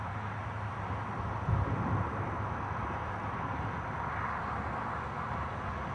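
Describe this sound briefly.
Steady outdoor rumble and rush of noise under a storm.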